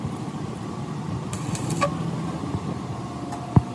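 Steady mechanical hum of a nearby engine or motor running, with a brief hiss about one and a half seconds in and a single sharp metal knock near the end.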